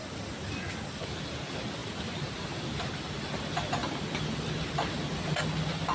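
Steady high-pitched insect chirring, with a few short knocks of wooden boards being handled in the second half.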